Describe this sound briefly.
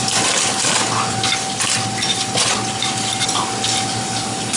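Long cooking chopsticks clicking and tapping against a ceramic plate as pieces of fried chicken are set on it, in quick irregular knocks.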